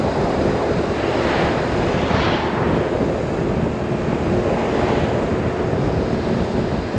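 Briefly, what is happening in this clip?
Wind rushing over the microphone on a moving BMW R 1150 RS motorcycle, with the bike's boxer-twin engine running steadily underneath. A few brief gusts swell the noise.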